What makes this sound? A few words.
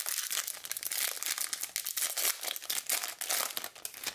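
foil wrapper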